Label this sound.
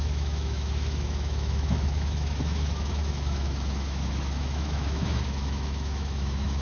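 construction machinery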